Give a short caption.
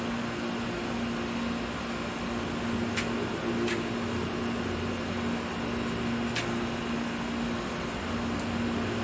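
Steady machine hum, two low tones held over a constant hiss.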